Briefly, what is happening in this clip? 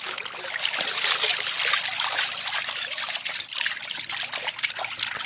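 Pool water splashing, trickling and lapping as a golden retriever paddles through it. The sound comes and goes.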